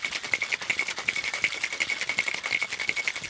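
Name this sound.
cocktail shaker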